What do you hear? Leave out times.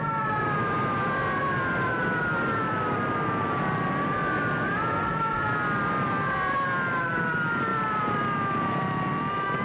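Several fire engine sirens wailing at once at different pitches, rising and falling over an engine rumble, and fading away as the apparatus pulls out.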